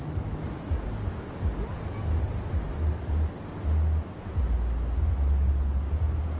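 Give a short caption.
Small sea waves breaking and washing up the sand in a steady surf wash, with wind buffeting the microphone in an uneven low rumble.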